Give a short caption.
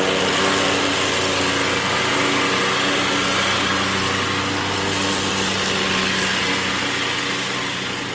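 Scag Cheetah zero-turn riding mower running steadily and cutting semi-tall bahia grass: a constant engine note with the whir of the blades.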